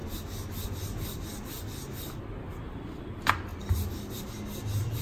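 Wooden rolling pin (belan) rolling stuffed paratha dough on a stone rolling board (chakla): a soft, low rubbing rumble that swells and fades with each stroke, with two light clicks a little past halfway.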